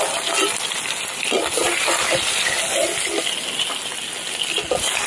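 Hot mustard oil sizzling in an iron karahi as fried hilsa pieces are lifted out, with a few scrapes and knocks of the metal spatula against the pan.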